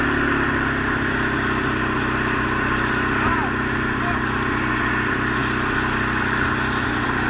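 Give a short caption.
Motorcycle engine, heard from the rider's helmet camera.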